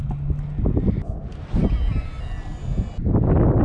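Wind buffeting the microphone and choppy water against a kayak hull, with faint thin high tones in the middle and a louder rush of wind and water near the end.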